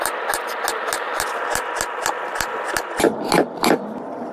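Chef's knife slicing through a seared, sesame-crusted bonita loin on a wooden cutting board: a steady run of sharp taps, about three a second, as the blade meets the board. Two louder knocks come just before the cutting stops about four seconds in.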